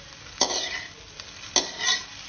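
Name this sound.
spatula stirring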